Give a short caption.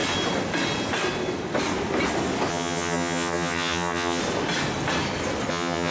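Empty covered hopper cars of a grain train rolling past close by: steel wheels clicking and clattering over the rail joints in a steady stream, with short high squeals from the wheels now and then.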